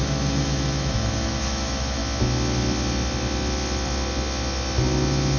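Steady electric hum of a small airbrush compressor running while the airbrush is in use, with a constant faint hiss.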